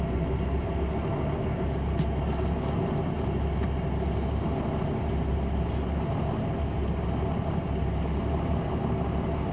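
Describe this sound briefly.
Diesel engine hum of a 2003 Neoplan AN459 articulated transit bus with a Caterpillar C9 engine, heard inside the bus cabin.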